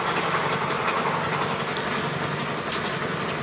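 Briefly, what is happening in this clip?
Domestic cat purring: a steady, rapidly pulsing low rumble.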